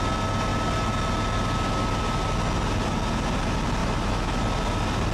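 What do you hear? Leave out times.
Eurocopter EC130 ECO-Star helicopter in cruise flight, heard from inside the cabin: a loud, steady mix of low main-rotor beat and high turbine whine that holds unchanged throughout.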